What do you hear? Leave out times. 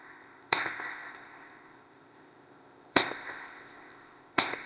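A scoped rifle fired about fifteen times, each shot trailing off in an echo.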